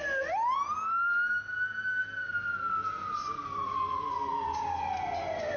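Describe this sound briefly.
Police car siren on wail, from a Ford Crown Victoria Police Interceptor: the pitch rises quickly.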